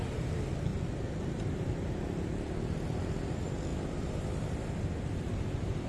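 Motorbike riding through city traffic: steady engine and road noise heard from the moving bike.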